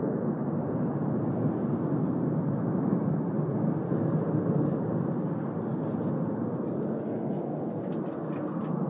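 Escaping gas burning in a large fire after a gas explosion, heard as a loud, steady, unbroken rushing noise.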